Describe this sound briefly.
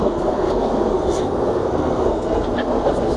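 London Underground train running, a loud steady rumbling noise heard from inside the carriage, with voices talking over it.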